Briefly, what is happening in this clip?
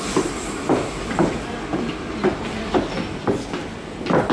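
A Cercanías electric multiple unit pulling out of the station.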